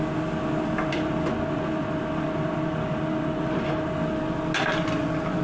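Metal skillet clanking once, loudly, against the metal of a commercial kitchen's cheese melter and range, with a couple of lighter clinks earlier. A steady kitchen equipment hum runs throughout.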